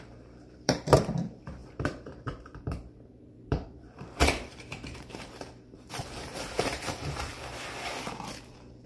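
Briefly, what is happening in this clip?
A small cardboard box being handled and opened, with scattered clicks and brief rustles.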